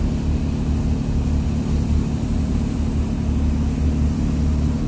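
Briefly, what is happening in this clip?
Boat engine running steadily under way, a constant low drone.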